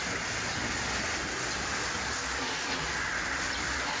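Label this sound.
steam locomotive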